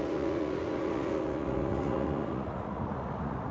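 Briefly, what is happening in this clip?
Diesel locomotive horn on an approaching freight train.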